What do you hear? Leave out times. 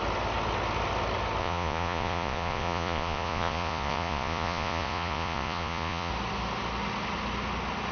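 Ford tractor diesel engines running steadily under load, pulling mounted ploughs through the soil.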